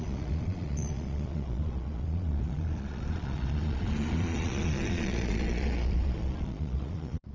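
Road traffic, with a box truck passing close by: the rumble and hiss swell to their loudest about four and a half to five and a half seconds in, then fade. The sound drops out for an instant near the end.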